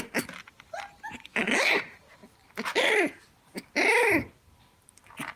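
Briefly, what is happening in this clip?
Nineteen-day-old Shiba Inu puppies crying.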